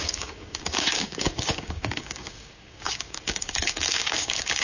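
Foil trading-card pack wrappers being torn open and crinkled by hand, in irregular flurries of crackling with a brief pause just before the middle.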